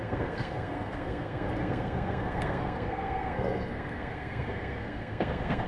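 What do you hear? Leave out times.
Running noise inside a JR 651 series motor car (MoHa 650, MT61 internal-fan traction motors) travelling at speed: a steady rumble with a faint whine.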